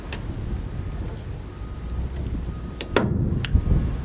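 Hand staple gun firing staples through plastic mesh into a wooden fence rail: a few sharp snaps, the loudest a close pair about three seconds in.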